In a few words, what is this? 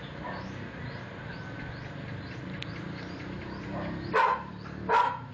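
dog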